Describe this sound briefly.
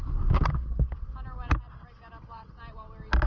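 Wind buffeting the microphone on an open boat at sea: a steady low rumble broken by several loud gusts, under a person talking.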